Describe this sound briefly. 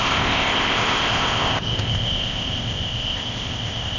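A vehicle passing on a wet road.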